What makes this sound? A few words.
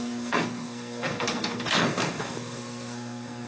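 electrical hum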